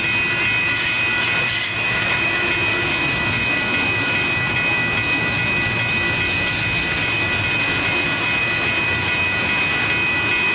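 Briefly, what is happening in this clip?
Union Pacific double-stack intermodal well cars rolling past: a steady loud rumble of steel wheels on the rails, with several steady high ringing tones held over it.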